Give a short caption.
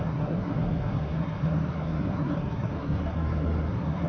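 1981 Lakewood P-223 20-inch box fan running on high speed: a steady rush of air over a low motor hum, with a few faint ticks.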